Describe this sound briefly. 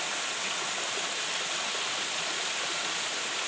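Shallow rocky stream rushing and splashing over boulders in small cascades, a steady loud rush of water.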